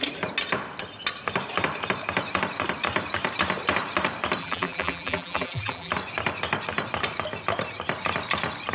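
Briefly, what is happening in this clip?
Eggs being beaten in a bowl.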